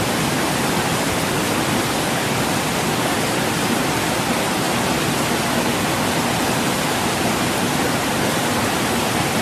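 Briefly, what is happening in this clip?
Light rain falling on a wet concrete path, a steady, even hiss of fine drops.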